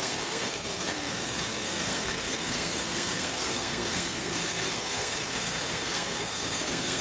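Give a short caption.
Loud, steady machinery running in a boat's engine room.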